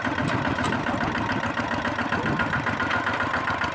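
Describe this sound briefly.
Kubota ZT140 single-cylinder diesel engine of a two-wheel walking tractor chugging steadily.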